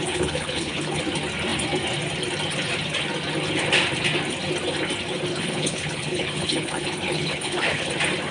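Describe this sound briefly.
Aquarium water trickling and circulating steadily over a low, steady pump hum, with a few faint clicks.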